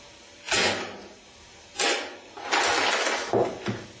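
Modified Steyr AUG bullpup rifle firing shotgun primers: three loud sharp cracks, about a second in, two seconds in and near the end. Smaller clacks of the action come between them, along with a short hiss.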